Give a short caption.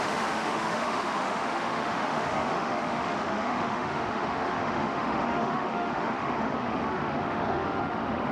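Alstom rubber-tyred Santiago Metro train pulling out and running away into the tunnel.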